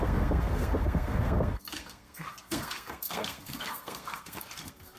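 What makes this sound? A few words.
wind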